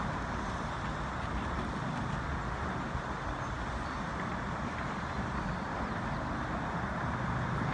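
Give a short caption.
Steady rumble of road traffic crossing the Golden Gate Bridge, mixed with wind buffeting the microphone.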